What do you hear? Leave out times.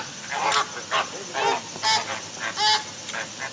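A flamingo flock honking.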